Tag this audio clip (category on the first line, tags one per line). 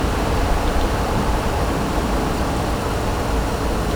Soundscapes > Nature
phenological-recording
natural-soundscape
nature
meadow
raspberry-pi
alice-holt-forest
field-recording
soundscape